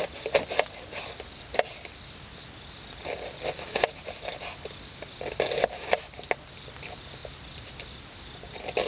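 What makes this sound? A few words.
scraping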